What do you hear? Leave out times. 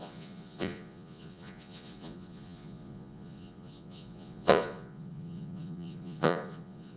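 Chef's knife trimming fat from raw chicken thighs, its blade knocking on a plastic cutting board: about six sharp knocks at irregular intervals.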